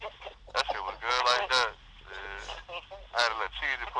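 People's voices, laughing and talking indistinctly.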